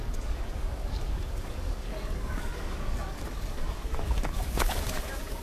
Piata Mare Sibiu
Children playing in the main square with water